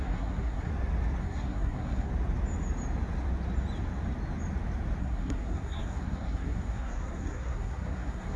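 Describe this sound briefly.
Steady low rumble of distant road traffic, with scattered short, high chirps of small birds over it.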